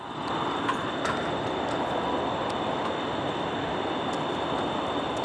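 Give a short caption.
A Microcentrum katydid (angle-winged katydid) ticking.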